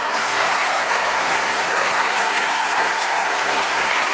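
Crowd applause, dense and steady, starting abruptly.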